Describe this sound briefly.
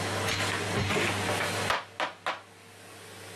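Numatic Henry Turbo (HVT160) vacuum cleaner running and sucking up biscuit pieces, which click and rattle as they go up the wand and hose.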